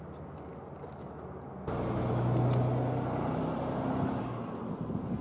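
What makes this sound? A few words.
vehicle engine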